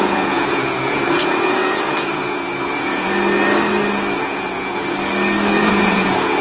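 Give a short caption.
A few light knocks as an early-1970s Hotpoint Light 'n' Easy upright vacuum cleaner is handled.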